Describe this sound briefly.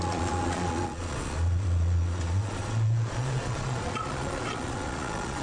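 Steady low machine hum in a metal workshop, with scattered light metallic clicks and clinks as a cast-iron meat grinder body is handled in a stationary lathe chuck.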